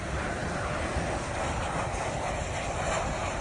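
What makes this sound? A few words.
jet airliner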